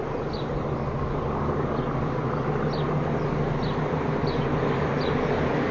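Diesel locomotive engines working up a gradient out of sight, a steady low drone slowly growing louder as the train approaches. A bird repeats short, high chirps about every three-quarters of a second.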